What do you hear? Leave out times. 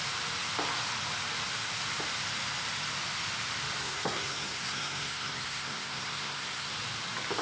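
Peppered chicken breasts frying in foaming fat in a nonstick pan: a quieter sizzle of the fat alone.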